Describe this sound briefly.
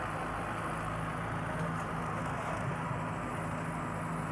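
Two Mahindra Arjun 555 tractors' diesel engines running steadily under load as they pull one two-bottom mouldboard plough in tandem through deep soil.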